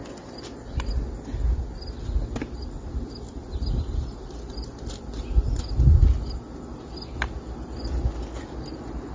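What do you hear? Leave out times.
Scattered light clicks and crinkles of thin aluminum fins being picked off the copper tubing of an air-conditioner coil by gloved hands, with bouts of low rumble. Steady, evenly pulsed insect chirping, like crickets, runs behind it.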